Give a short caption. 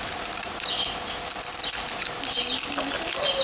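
Utility knife blade whittling a small wooden lure body by hand: a continual run of short scraping cuts, some bunched close together, as thin curls of wood shave off.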